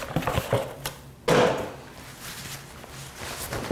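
A fabric grill cover being unfolded and handled: a few small rustles and clicks, then a sudden loud swish about one and a half seconds in as it is shaken open, followed by softer rustling.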